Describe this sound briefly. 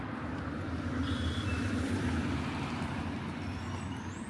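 A car driving past on the street.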